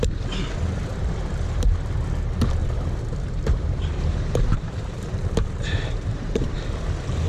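A series of sharp knocks, roughly one a second at uneven spacing, from a small club striking a gaffed yellowfin tuna at the boat's side to subdue it. Under them runs the boat's steady low rumble with wind and sea noise.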